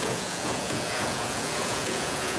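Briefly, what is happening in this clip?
Several RC cars driving and crashing on an OSB plywood floor: a steady din of motors running and wheels scrubbing the boards, broken up by repeated knocks as the plastic bodies ram each other.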